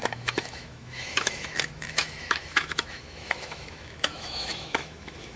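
Irregular small clicks and knocks of a VW elephant-foot taillight's reflector assembly being worked loose from its housing by hand, the part sticking before it lets go.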